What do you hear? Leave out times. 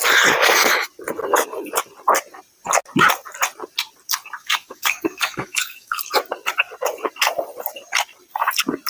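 A person eating rice and fish curry by hand, close to the microphone.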